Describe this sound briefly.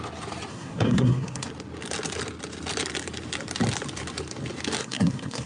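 Plastic zip-top bag crinkling as it is opened and handled.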